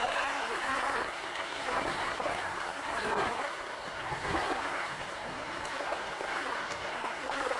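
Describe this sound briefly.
Small waves lapping and washing on a sandy beach at the water's edge.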